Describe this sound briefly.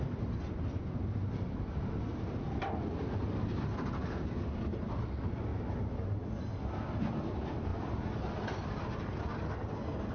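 Loaded log cars of a long freight train rolling past at close range: a loud, steady rumble of steel wheels on rail, with scattered clacks from the wheels.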